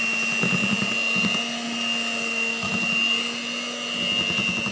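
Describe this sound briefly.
A Miyako electric hand mixer beats sponge-cake batter with flour being mixed in. Its motor whines at a steady pitch.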